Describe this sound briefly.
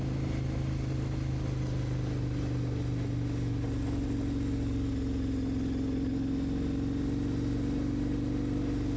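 KTM motorcycle engine running steadily while riding along at road speed.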